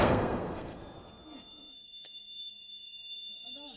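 A sudden loud crash, a car hitting a person, dying away over about a second and a half. It is followed by a steady high-pitched ringing, like ringing ears, that slowly grows louder, with a faint voice calling near the end.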